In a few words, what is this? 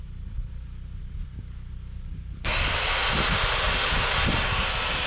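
cordless drill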